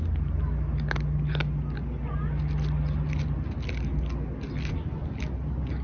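A cat crunching dry kibble, with irregular crisp crunches, over a steady low hum.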